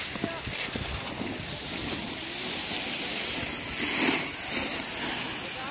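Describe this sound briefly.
Skis sliding and scraping over packed snow on a downhill run: a continuous uneven hiss with irregular low rumbles.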